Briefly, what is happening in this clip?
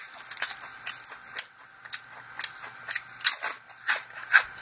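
Dehydrated beet chips crunching as they are chewed: a rapid run of crisp, brittle cracks. The taster offers the crunch as a sign that the chips were dried at too high a temperature and are almost burnt.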